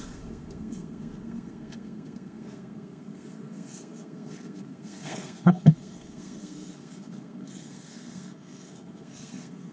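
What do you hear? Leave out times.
Gloved hands handling and rubbing a wooden board, with soft scraping and rustling throughout.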